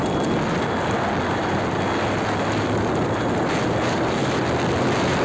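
Steady, loud rush of wind on the microphone and road noise from a moving vehicle.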